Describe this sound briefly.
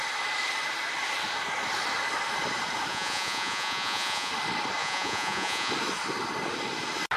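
Saab Gripen F-39 fighter jet engines running steadily on the runway: a dense, even jet noise under a high, steady whine.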